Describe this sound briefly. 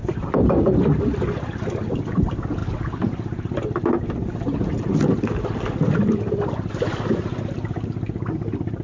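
A boat engine running steadily in the background, while a wet fishing net is hauled in over the wooden side of the boat.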